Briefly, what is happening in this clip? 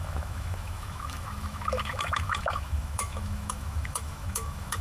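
Metal spoon stirring a watery mixture in a glass bowl, clinking repeatedly against the glass.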